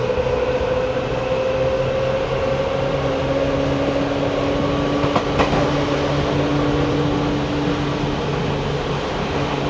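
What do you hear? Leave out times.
Seibu 2000 series electric train under way, its traction motors whining in several tones that rise steadily in pitch as the train gathers speed, over the rumble of the wheels.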